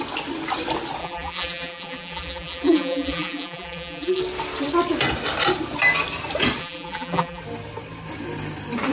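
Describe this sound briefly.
Kitchen tap running steadily into a sink during dishwashing.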